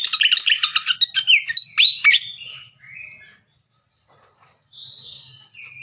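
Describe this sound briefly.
Malaysian pied fantail singing: loud bouts of rapid, chattering chirps and whistled notes, four of them, with softer scattered chirps in between.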